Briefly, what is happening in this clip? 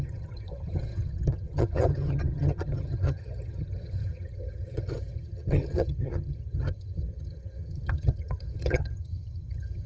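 Water sloshing and gurgling around a camera held underwater while snorkeling: a steady low rumble with scattered clicks and pops.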